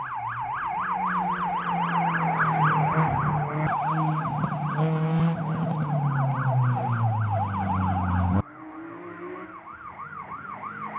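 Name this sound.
siren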